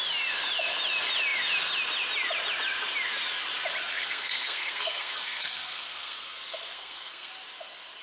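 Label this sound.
birds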